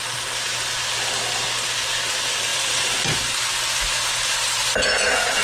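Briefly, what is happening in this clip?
Sausage, mushroom, onion and freshly added garlic filling sizzling steadily in a nonstick frying pan while a silicone spatula stirs it, over a low steady hum.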